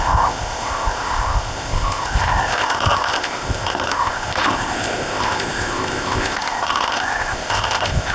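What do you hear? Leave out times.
A flock of sandhill cranes calling overhead: many rolling, rattling bugle calls overlapping and repeating.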